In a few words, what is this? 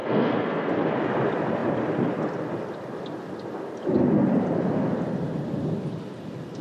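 thunder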